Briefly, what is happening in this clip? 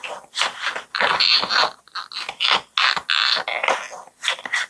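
Hand-cranked paper karakuri toy running: its paper and cardboard cams and gears scrape and crackle in uneven spurts as the crank wheel is turned and the paper train goes round its track.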